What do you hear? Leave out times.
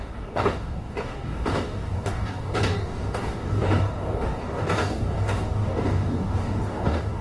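Train running, heard from aboard the carriage.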